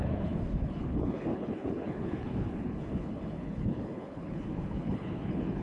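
Business jet engine noise: the low rumble of a jet climbing away after take-off fades and breaks off about a second in. It gives way to the quieter, steady sound of a Gulfstream G650's engines at approach power, slowly growing louder as it nears.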